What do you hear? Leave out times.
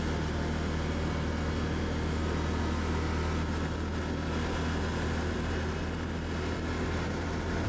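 Can-Am Outlander ATV engine running steadily under way.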